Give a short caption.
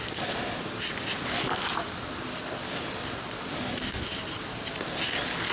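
Plastic sheet-protector pages of a ring binder being turned.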